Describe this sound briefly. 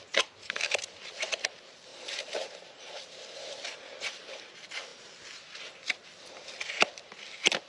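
A farrier's hand tool scraping and cutting at the sole of a Shire horse's hoof, paring away packed horn and dirt.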